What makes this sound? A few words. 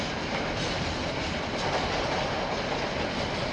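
freight train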